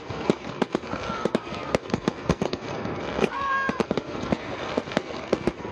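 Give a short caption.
Aerial fireworks bursting overhead: rapid, irregular bangs and crackling with no pause.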